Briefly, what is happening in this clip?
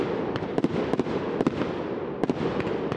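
Fireworks display firing: a rapid, unbroken string of sharp bangs and pops as comets launch and shells burst.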